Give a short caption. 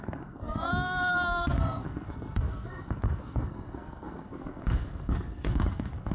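Aerial fireworks shells bursting.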